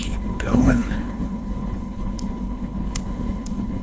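A faint muttered word or breathy speech about a second in, over a thin, steady, faint tone and low room noise. Three faint, short clicks come in the second half.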